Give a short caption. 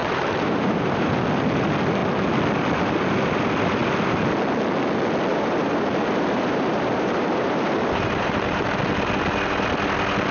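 Steady drone of a helicopter heard from aboard, engine and rotor noise mixed with wind rush.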